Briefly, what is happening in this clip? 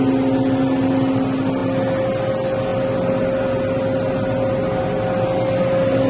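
Gas-powered backpack leaf blower running steadily, a loud engine drone with rushing air.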